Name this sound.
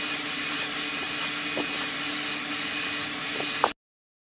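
hair dryer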